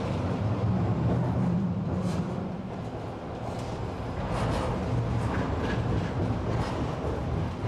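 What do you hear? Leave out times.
Tram running along the track: a steady low rumble from the wheels and running gear.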